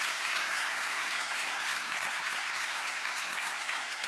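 Conference audience applauding steadily after a keynote talk ends: a dense, even patter of many hands clapping.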